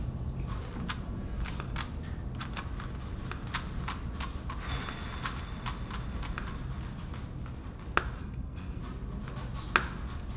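Scattered sharp clicks and taps of office desk work, irregular and a second or so apart, over a low steady room hum, with a brief faint high tone about four and a half seconds in.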